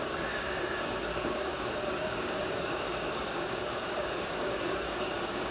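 A steady, even background hum with hiss, without distinct knocks or clicks.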